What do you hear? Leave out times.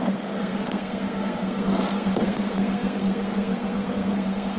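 Steady electrical hum of a running freezer, broken by a few short sharp clicks and crackles.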